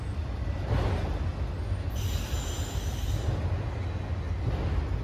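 Freight train rumbling along the rails. About two seconds in, a high wheel squeal rings out for about a second and a half.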